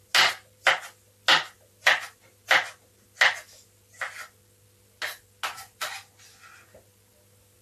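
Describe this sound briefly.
Kitchen knife cutting tomato on a cutting board.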